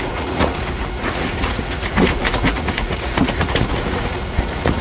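Wet hands patting and pressing a sticky dough log on a silicone-lined baking sheet: a scatter of soft, irregular pats and taps, the loudest about two seconds in.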